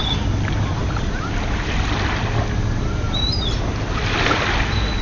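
Low, steady rumble of wind on the microphone over shallow water sloshing around a small child's feet as he wades at the shoreline, with a louder splash about four and a half seconds in. A few short, high chirps come through faintly.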